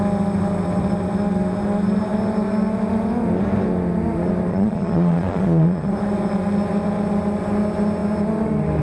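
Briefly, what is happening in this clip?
Drone's electric motors and propellers whining steadily, picked up by the onboard camera. The pitch wavers as the throttle shifts.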